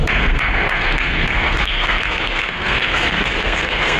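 Audience applauding, coming in suddenly about a quarter of a second in, with single sharp claps standing out from the steady clapping.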